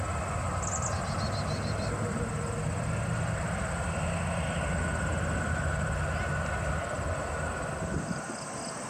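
Twin-engine jet airliner climbing out after takeoff: a steady low jet-engine rumble with a faint higher whine, dropping away near the end. Faint insect chirping sounds early on, above the rumble.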